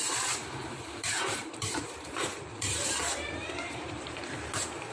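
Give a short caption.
Metal spoon stirring and scraping thick tomato-onion masala around an electric cooker's pan, in a series of short rasping strokes.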